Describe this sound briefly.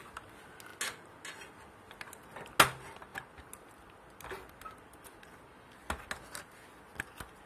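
Irregular sharp clicks, taps and small clatters as a screwdriver pries plastic wire connectors off terminals and knocks against the sheet-metal frame of a Daewoo microwave oven being taken apart.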